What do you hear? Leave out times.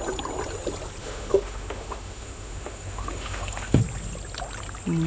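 Shallow pond water sloshing and lightly splashing as a person wades and moves a hand through it.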